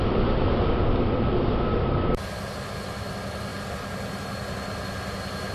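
John Deere X9 1100 combine harvester running as it cuts wheat: a loud, rough rumble for about two seconds, then, after a sudden drop, a quieter steady machine hum with faint steady whines.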